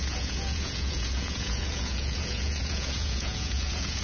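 Pieces of chicken thigh sizzling steadily in oil in a non-stick frying pan, over a steady low hum.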